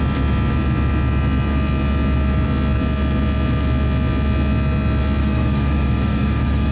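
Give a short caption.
Airbus A321 jet engine heard from the cabin over the wing while climbing after takeoff.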